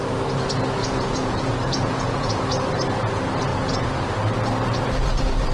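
Outdoor ambience of insects making short, high-pitched ticks a few times a second over a low steady hum. A deeper rumble comes in about five seconds in.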